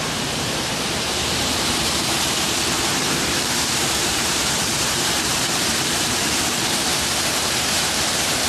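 Steady rush of water falling and splashing into a garden fish pond.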